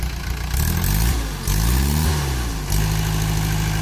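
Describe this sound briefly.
Mahindra tractor's diesel engine working a front-end loader digging and lifting soil.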